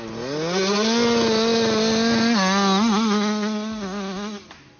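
A 65cc two-stroke motocross bike's engine revving hard: a quick blip, a brief dip, then the pitch climbs and holds high under throttle, steps down slightly about halfway and wavers. The sound cuts off suddenly near the end.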